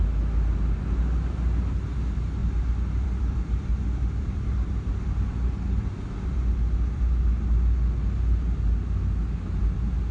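Car driving up a concrete parking-garage ramp: a steady low rumble of engine and tyres.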